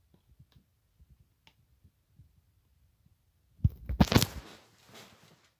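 Handling noise as DVD cases and the phone are moved about: soft low thumps and small clicks, then a loud burst of knocks and rustling just after three and a half seconds in that fades over about a second.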